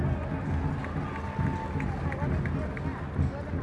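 Stadium ambience: a public-address announcer's voice, faint under a steady low rumble of crowd noise.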